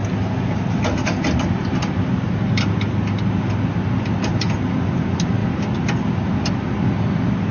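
Steady low machinery hum with scattered small metallic clicks and ticks as a wrench works the brass inlet fitting of a thermostatic expansion valve, and a sharper click at the very start.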